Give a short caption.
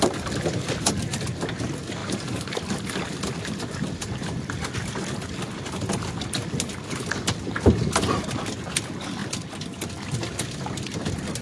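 Water lapping and splashing around wooden outrigger fishing canoes, with scattered knocks and clicks of wood and gear against the hulls.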